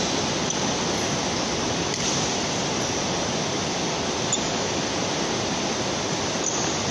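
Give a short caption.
Steady, loud rushing noise with no pitch.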